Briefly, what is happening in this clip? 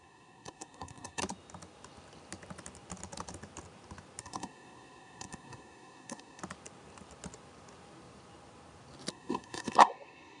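Typing on a laptop keyboard.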